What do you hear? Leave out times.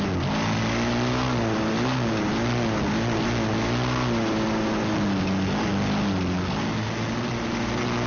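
Small off-road vehicle's engine heard from on board, its pitch rising and falling as the throttle opens and eases.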